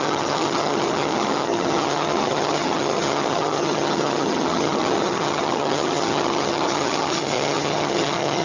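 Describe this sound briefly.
Freight train of covered hopper wagons passing over a level crossing: steady loud rumble and clatter of wheels on the rails.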